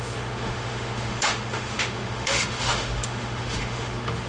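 Wooden spatula stirring a thick chicken curry in a pan, with a few sharp knocks against the pan, the loudest about one and a half and two and a half seconds in, over a steady low hum.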